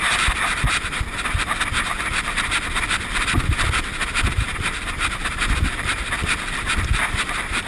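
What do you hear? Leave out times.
Rubbing and scraping noise from a GoPro mounted on a German shepherd as the dog moves through long grass.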